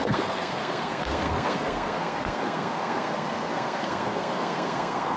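River water rushing steadily over a shallow riffle around an inflatable packraft, with short paddle sounds about a third of half a second in and again about two seconds in.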